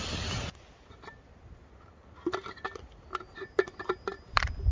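Small clicks and light knocks of a Jetboil stove cooking system being taken apart, its burner, cover and stand pulled off the pot, in a quick irregular run from about halfway in. Wind rumbles on the microphone at the very start, cut off suddenly, and again near the end.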